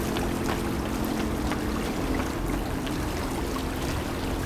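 Sumida River water lapping and splashing at the bank, a steady wash with many small splashes. Under it runs a steady low hum that fades about halfway through.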